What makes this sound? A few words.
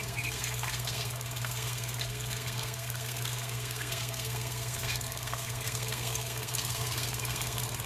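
small motor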